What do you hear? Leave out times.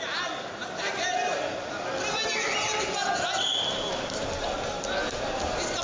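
Voices calling out and echoing in a large hall during wrestling, with scattered thuds on the mat.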